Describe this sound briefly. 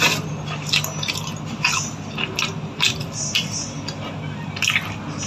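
Close-up chewing and mouth sounds of someone eating noodles: irregular short clicks, with a faint steady low hum underneath.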